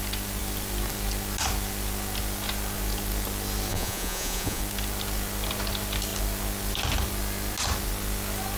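Typing on a computer keyboard: scattered, irregular keystrokes with a few louder key strikes, over a steady low hum.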